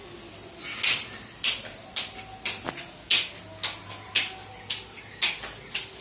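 Playing cards being dealt one at a time, each card landing with a sharp snap, about two a second.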